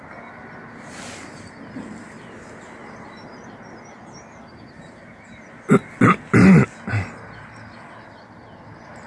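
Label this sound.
vocal sound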